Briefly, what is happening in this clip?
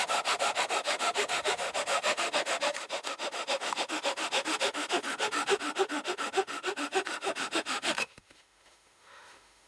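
Small hand saw cutting through a dead oak branch with fast, even strokes.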